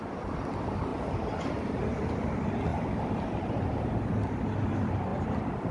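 City street noise: a steady low rumble of passing traffic, growing a little louder about half a second in.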